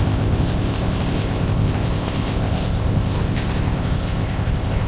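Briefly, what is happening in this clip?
R160A-2 subway train with Alstom ONIX propulsion braking into the station, its motors whining in steady high tones that step in pitch several times.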